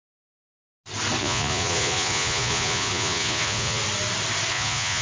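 About a second of dead silence, then sliced luffa and bean sprouts sizzling steadily in an aluminium wok as a plastic spatula stirs them, with one short scrape of the spatula midway.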